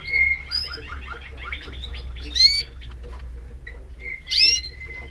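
Parisian Frill canaries singing: a held note, then rapid trills, with two loud rising notes, one near the middle and one near the end.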